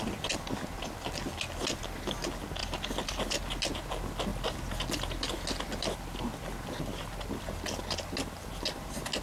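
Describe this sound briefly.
Cardigan Welsh Corgi puppies suckling from their mother, smacking.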